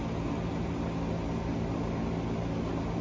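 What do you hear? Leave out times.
Sawmill machinery's engine running steadily at one constant pitch, with an even hiss over it.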